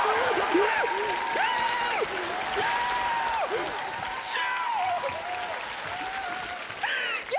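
Studio audience applauding and cheering a stunt that has just succeeded, with excited shouting over the clapping. The applause dies down gradually.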